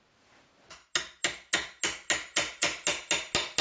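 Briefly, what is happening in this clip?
Hammer tapping a brass punch against a Zippo lighter part clamped in a bench vise.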